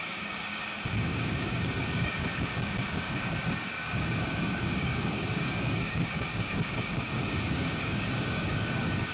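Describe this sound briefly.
Shockwave jet truck's turbojet engines running with a steady high whine. A deep rumble comes in and surges in uneven bursts as the afterburners flare.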